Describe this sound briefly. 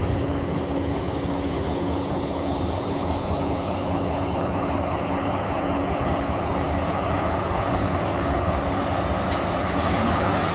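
Pesa Gama SU160 diesel locomotive running steadily at close range, a continuous engine hum.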